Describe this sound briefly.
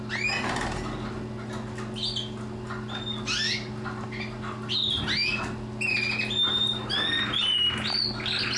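Red-factor canaries.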